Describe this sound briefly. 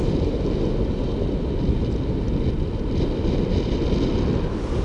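Wind rushing and buffeting the microphone at speed on a downhill road ride, a loud steady roar with a rumble underneath.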